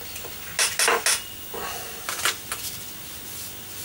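Hands handling a small model part and tissue paper on a desk: a quick run of three sharp clicks about a second in, then fainter rustles and ticks.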